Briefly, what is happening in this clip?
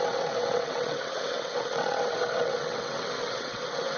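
Corded reciprocating saw cutting down through old weathered fence-board wood.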